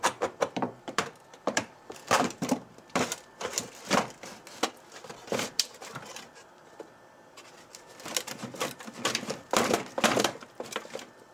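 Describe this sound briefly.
Old wooden boards and a sheet-metal heater duct being pried and broken loose by hand from below, with many irregular cracks, snaps and clattering knocks.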